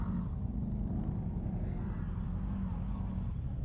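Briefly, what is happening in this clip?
ATV (quad bike) engines running steadily at low revs.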